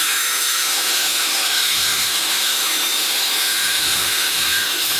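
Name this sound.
table saw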